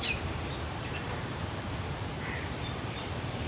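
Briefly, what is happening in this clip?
Steady high-pitched chorus of insects such as crickets or cicadas.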